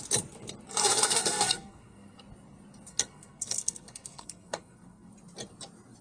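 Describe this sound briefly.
Clinks, clicks and rattles of metal boat hardware being handled.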